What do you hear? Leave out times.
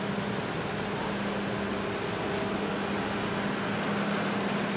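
Diesel engines of several modern farm tractors driving past one after another, a John Deere passing right beside: a steady, loud engine drone.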